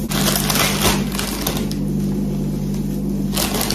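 Crinkling and rustling of a plastic salad-leaf bag as leaves are pulled out and dropped onto a wrap, in short bursts about half a second in and again near the end, over a steady low hum.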